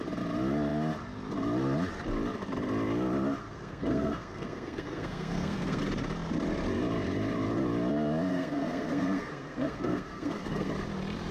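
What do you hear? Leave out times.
Kawasaki KX250 dirt bike engine revving, its pitch rising and falling continuously under the rider's throttle.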